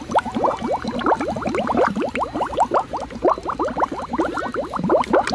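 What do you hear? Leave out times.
Close, rapid bubbling of liquid.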